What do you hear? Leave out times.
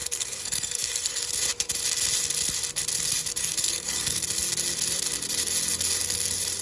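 Electric arc welder running a continuous weld on the metal frame.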